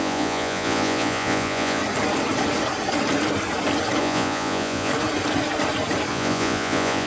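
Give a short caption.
River water flowing and trickling over rocks at the bank, a steady rushing sound.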